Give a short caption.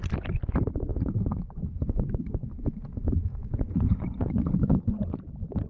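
Lake water splashing and gurgling over a GoPro camera as it plunges below the surface.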